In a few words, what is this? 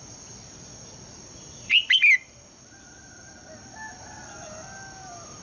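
bulbul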